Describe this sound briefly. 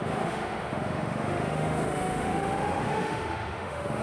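A 9 hp go-kart's engine revving up and down through a lap.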